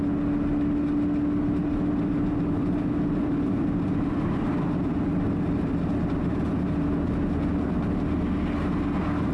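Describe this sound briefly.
Car engine and tyre noise heard from inside the moving car's cabin: a steady drone with a constant low hum, and a few faint whooshes as oncoming cars pass.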